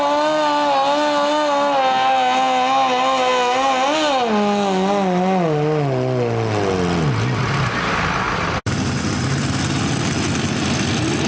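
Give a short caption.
Mini modified pulling tractor engines running hard at high revs under load while pulling the sled, in three separate runs.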